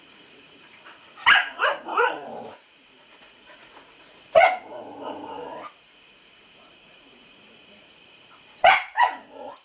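A six-month-old Siberian Husky puppy barking at her own reflection, which she takes for another dog. There are three quick barks about one and a half seconds in, a single bark drawn out for about a second around five seconds, and two more sharp barks near the end.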